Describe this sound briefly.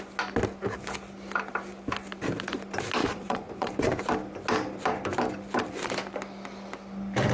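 Irregular metallic clicks, taps and a few louder knocks from hand tools and parts being handled at the front of a Dodge 318 V8 while a part of the timing set is fitted.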